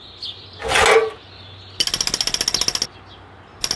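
Woodpecker drumming on a tree trunk: two rapid runs of pecking at about twenty strikes a second, the first lasting about a second from halfway through, the second starting near the end. About a second in, a short loud rushing sound.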